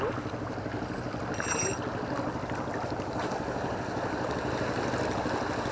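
Boat engine running steadily, a low hum under water and wind noise, with a short high chirp about one and a half seconds in.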